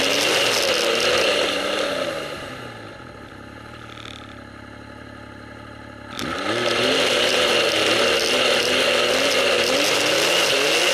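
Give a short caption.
Snowmobile engine running hard, its pitch rising and falling with the throttle.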